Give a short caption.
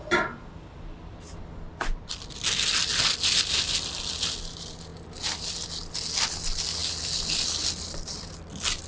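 Clattering of dishes and utensils in a small noodle-stall kitchen, with many sharp knocks.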